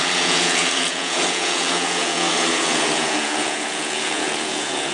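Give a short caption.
Racing engines revving hard and rising and falling in pitch as cars and a speedway motorcycle slide on a dirt track, with abrupt changes between clips.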